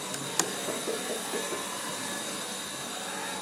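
Steady background hiss with faint high steady tones, broken once by a single light click a little under half a second in.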